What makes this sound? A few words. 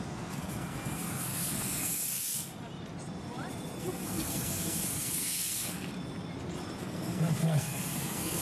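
steam effect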